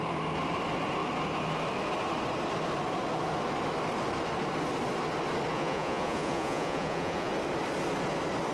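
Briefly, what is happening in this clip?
Delhi Metro electric train pulling out of an underground station.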